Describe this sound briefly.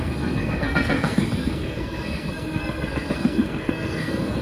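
Freight cars of a long manifest train rolling past, their steel wheels clattering on the rails in a repeating clickety-clack over a steady rumble. Brief faint high squeals come from the wheels a couple of times.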